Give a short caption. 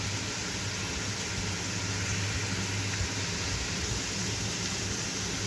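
Beef, onion and bell pepper sizzling in a frying pan while being stir-fried with a spatula.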